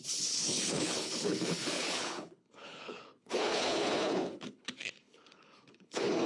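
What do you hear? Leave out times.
A man blowing hard into a balloon to inflate it close to bursting. There are forceful, breathy puffs of air with short pauses to breathe in.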